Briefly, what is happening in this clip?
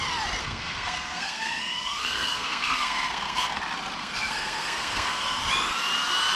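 Electric RC cars' brushless motors whining, the pitch rising and falling over and over as they accelerate and brake, over the crunch of tyres on loose gravel.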